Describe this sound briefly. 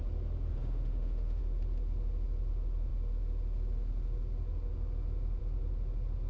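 Steady low rumble of the train's running engine and underfloor equipment, with a faint steady hum above it.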